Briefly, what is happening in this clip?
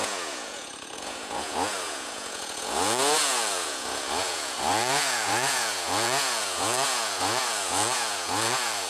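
Stihl MS 180 C two-stroke chainsaw limbing a felled tree.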